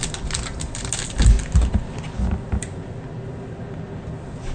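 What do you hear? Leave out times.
Foil trading-card pack wrappers crinkling as they are handled.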